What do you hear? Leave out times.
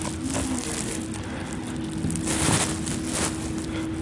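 Handling noise.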